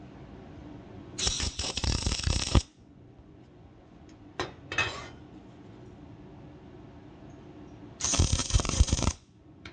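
MIG welder striking two tack welds on a steel plate, each a burst of arc noise lasting about a second: the first a second or so in, the second near the end. Two brief clicks fall between them.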